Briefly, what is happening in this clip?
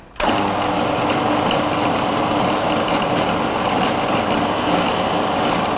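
Electric food processor blending drained kidney beans.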